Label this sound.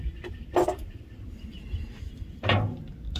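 hand tools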